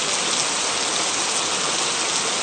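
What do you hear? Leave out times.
Steady rain falling: an even, unbroken hiss that does not let up.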